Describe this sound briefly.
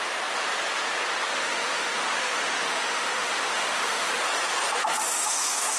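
Freight train hauled by two Siemens Vectron electric locomotives approaching and passing at speed.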